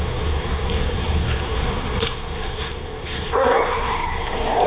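A sharp click a little after two seconds, then an animal call about three and a half seconds in, followed by a longer call near the end, over a steady low hum.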